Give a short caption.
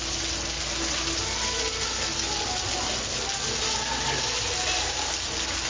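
Chicken pieces sizzling on a hot flat griddle, with metal tongs and kitchen scissors clicking as the meat is lifted and cut. A steady low hum runs underneath.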